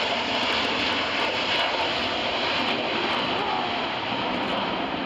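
Airbus A350-1000's two Rolls-Royce Trent XWB-97 turbofans at takeoff thrust: a loud, steady jet rush as the airliner climbs out just after lift-off.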